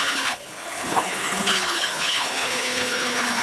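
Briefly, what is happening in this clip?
Electric hand planer running at a high whine, its motor pitch sagging as the blades bite into a pine plank on each pass and climbing back when the cut eases, over and over.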